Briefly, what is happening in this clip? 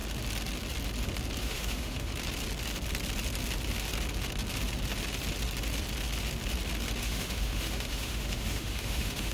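Steady rain pattering on a moving car, heard from inside the cabin, over a steady low rumble of the engine and tyres on a wet road.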